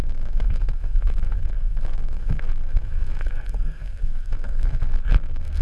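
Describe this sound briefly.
Wind buffeting the camera microphone: a loud, low rumble that surges and eases.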